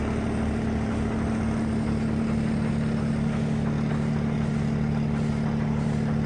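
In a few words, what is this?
crane engine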